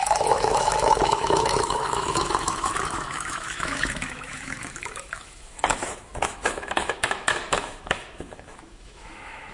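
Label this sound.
pouring liquid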